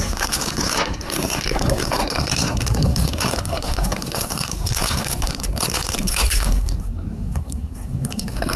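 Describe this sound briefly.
Crinkling and rustling, as of paper or plastic being handled.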